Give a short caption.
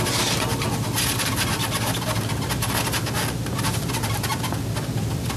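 Marker pen writing on a glass lightboard: a run of short, irregular scratchy strokes as words are written out.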